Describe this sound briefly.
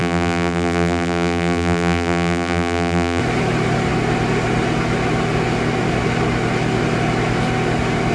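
Electric fireplace running: a faint, steady mechanical hum with no crackle.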